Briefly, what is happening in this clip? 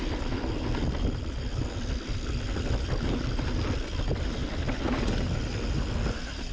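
Steady rush of wind buffeting the camera microphone as a mountain bike rides fast down a dirt trail, with the tyres, chain and frame rattling. Scattered short knocks come from hitting rough ground.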